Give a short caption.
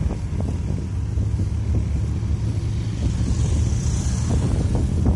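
Bus engine running with a steady low hum while under way, with road noise and rattling from the body.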